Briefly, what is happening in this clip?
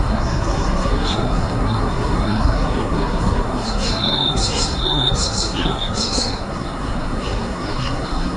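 Wild songbirds chirping.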